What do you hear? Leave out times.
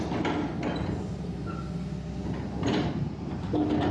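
Hydraulic excavator running while its bucket knocks and scrapes against concrete pile heads to break them off. There are sharp clanks and short metallic squeals over the steady machine noise.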